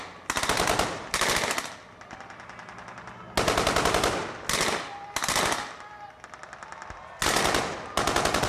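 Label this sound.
machine gun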